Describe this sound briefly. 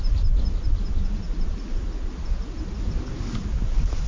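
Low wind rumble on a small camera's microphone, with scattered footsteps and scuffs from a hiker climbing a boggy hillside.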